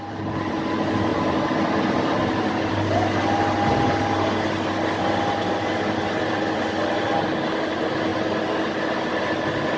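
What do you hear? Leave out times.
MAHO MH 600 E milling machine running with a steady mechanical hum and whine.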